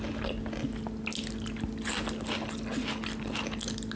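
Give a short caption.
Close-up eating sounds of rice and kadhi eaten by hand: wet chewing, lip smacks and fingers squishing and mixing the soft rice and curry, in short irregular clicks with a few louder bursts, over a faint steady low hum.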